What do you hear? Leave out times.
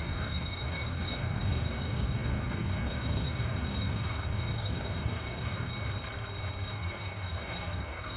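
Boeing 737 simulator's engine fire warning bell ringing continuously, signalling an engine one fire.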